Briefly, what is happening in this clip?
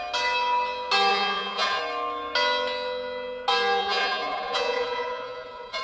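Church bells from a five-bell post-war Crespi of Crema ring in G, rung entirely by hand ropes, swinging full circle together in an Italian 'distesa' peal. Their strokes fall in an uneven, overlapping sequence, each clang ringing on under the next.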